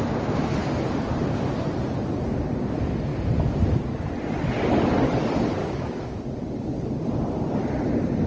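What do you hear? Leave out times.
Small ocean waves breaking and washing up a sandy beach.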